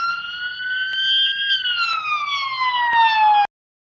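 A single siren wail. The pitch sweeps up quickly, climbs slowly for about two seconds, then falls steadily before cutting off abruptly near the end.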